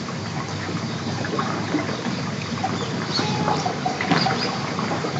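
Orange tabby cat eating canned food from a bowl: faint chewing with many small clicks.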